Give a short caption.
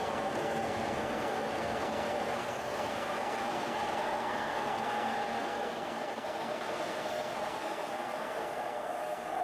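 JR East E231-1000 series electric train passing at speed while still accelerating: traction-motor whine over wheel and rail noise.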